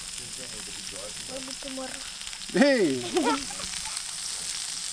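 Pieces of fish frying in a pan set on open coals, a steady high sizzle, with a fork turning them in the pan. A voice calls out loudly about three seconds in.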